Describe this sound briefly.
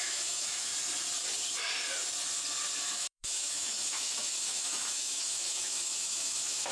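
Steady hiss from a sewer inspection camera's audio as it is pushed and pulled inside a cast iron drain line.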